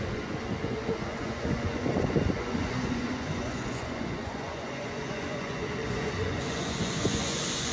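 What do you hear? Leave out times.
Amtrak Amfleet passenger coaches rolling along the platform, wheels rumbling on the rails.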